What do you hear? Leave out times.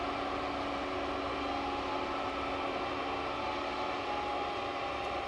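PistenBully 600W Polar snow groomer grooming on its winch with the rear tiller running: a steady mechanical drone with a slightly wavering whine on top, the diesel engine itself hardly heard.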